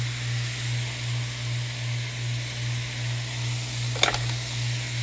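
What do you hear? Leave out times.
Mixed vegetables sizzling in a pan with a steady hiss over a low pulsing hum, with a few light clicks.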